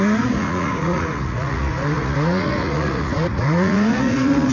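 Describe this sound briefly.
Snowmobile engine under hard, changing throttle.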